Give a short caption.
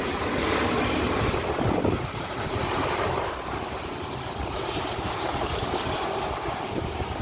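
Jet engines of a Boeing 737 MAX 8 (CFM LEAP-1B turbofans) passing overhead on approach to land.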